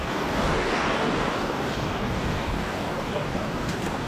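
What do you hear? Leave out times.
Ocean surf washing and foaming around a rock ledge, a steady rush, with wind on the microphone.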